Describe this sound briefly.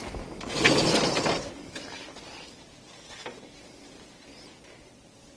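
Old metal-framed sliding window being slid along its track: a few clicks and rattles.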